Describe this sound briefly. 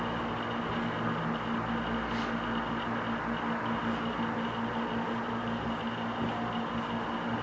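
Steady electrical hum and hiss of room noise, with faint taps and scratches of a marker drawing on a whiteboard and a couple of soft clicks.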